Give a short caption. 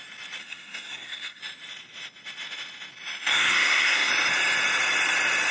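Hot-air gun blowing: a steady rush of air with a high whine.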